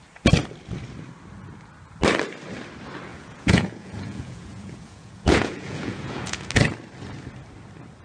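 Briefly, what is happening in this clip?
Shelton Black Avenger "Johnny Be Cool" 500-gram nine-shot fireworks cake firing.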